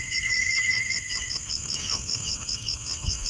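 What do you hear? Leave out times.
Chorus of crickets and other night insects: a steady, high-pitched, rapidly pulsing trill, with a lower trilling call that comes and goes.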